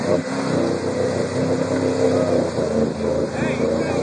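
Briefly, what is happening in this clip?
Chevy Blazer engine revving in repeated rising surges as it labours through deep, sticky creek mud and water.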